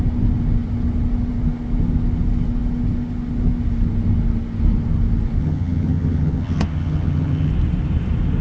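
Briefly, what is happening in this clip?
Tour boat's motor running with the boat under way.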